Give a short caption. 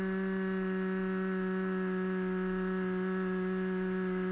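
Sig Kadet LT-40 RC trainer's glow engine running in flight, heard up close from on board.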